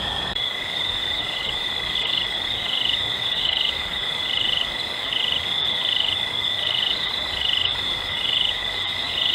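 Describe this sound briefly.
Crickets calling at night.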